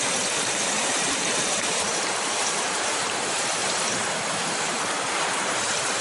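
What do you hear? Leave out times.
A wood campfire crackles now and then, with a few sharp pops, over a steady, even hiss.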